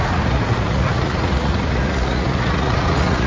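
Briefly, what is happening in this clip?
Busy street traffic: motorbikes and cars running and passing.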